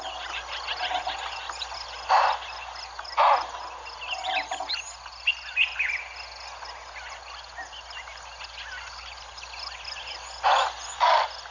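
Wild birds chirping and calling, with a fast, regular pulsing call running underneath. Four short, loud, harsh calls stand out: one about two and a half seconds in, one about three and a half seconds in, and two close together near the end.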